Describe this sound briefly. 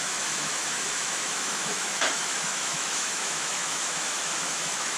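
Steady rush of water flowing in a large aquarium tank.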